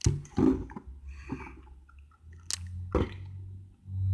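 Handling noises: a few light clicks and knocks as a plastic puzzle box and cube are set down on a glass tabletop. A low steady rumble grows louder near the end.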